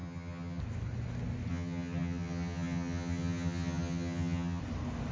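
Diesel engine of a loaded dump truck running steadily as the truck backs in, its low engine note growing a little louder over the first two seconds.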